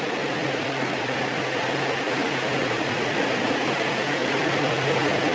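A steady hiss with a low, even hum underneath, like a running fan.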